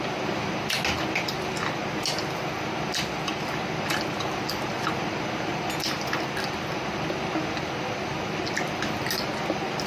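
Slate pencils giving irregular, sharp crunchy clicks, a cluster about a second in and another near the end, over a steady low room hum.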